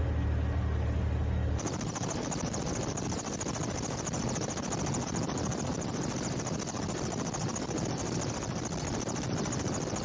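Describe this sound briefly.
Steady low drone of a ship's engines and machinery, with several constant hum tones, heard from aboard a vessel.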